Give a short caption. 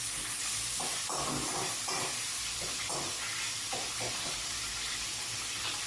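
Ladle stirring and scraping in a wok of frying food, with irregular knocks of the ladle against the pan over a steady sizzle.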